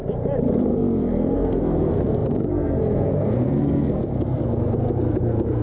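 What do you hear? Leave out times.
Trail dirt bike engine running under load, its revs rising and falling as the rider works the throttle along the trail.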